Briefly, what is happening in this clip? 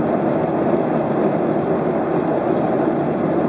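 Steady cabin noise inside a Boeing 737-700 in flight: the even rush of airflow over the fuselage mixed with the hum of its CFM56-7B turbofan engines, holding level with no change.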